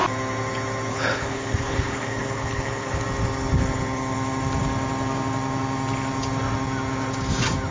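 A steady hum made of several even tones, which stops about three-quarters of the way through, followed by a few light knocks.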